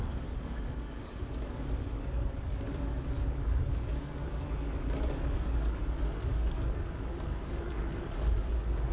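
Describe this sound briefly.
A bicycle ride as heard by an action camera: a steady low rumble of wind on the microphone and tyres rolling over paving stones, with a few faint clicks.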